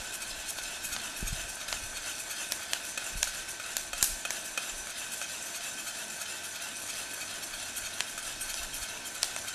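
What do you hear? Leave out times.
Handheld heat gun blowing hot air steadily into a steel pot of roasting coffee beans, with a steady high whine, while a spoon stirs and scrapes the beans around the pot. Scattered sharp clicks run through it: beans cracking in first crack and the spoon knocking the pot.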